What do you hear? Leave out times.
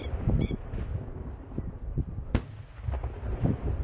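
Aerial fireworks shells bursting.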